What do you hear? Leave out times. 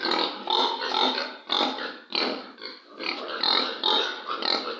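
Duroc boar and Large White sow grunting during natural mating.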